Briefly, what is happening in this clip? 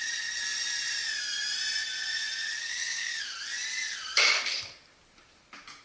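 Floureon FX10 micro quadcopter's tiny coreless motors whining at a high pitch as it lifts off and flies.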